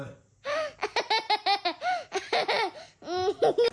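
A young boy laughing, quick high-pitched giggles in several bursts after a brief pause.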